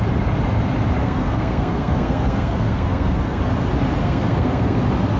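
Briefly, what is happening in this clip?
Distant aircraft engines droning in a steady low hum over the rumble of city traffic.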